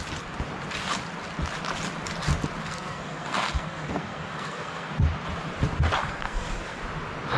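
Footsteps through long grass and dry fallen leaves, an uneven run of soft rustling steps.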